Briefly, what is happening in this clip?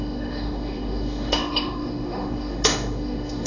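A few scattered clinks of a metal tin and a spoon against a glass blender jar while condensed milk is poured and scraped out of the tin.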